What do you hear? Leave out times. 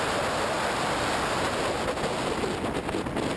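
Subaru Forester 2.5XT's turbocharged 2.5-litre flat-four under load on a circuit lap, with heavy wind noise on the microphone.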